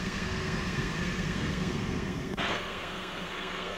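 Steady hiss with a low hum from an old film soundtrack, with no distinct event; the hiss gets suddenly brighter about two-thirds of the way through, as at a splice.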